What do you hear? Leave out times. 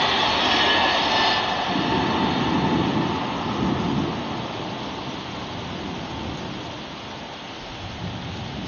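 Thunderstorm rain falling steadily.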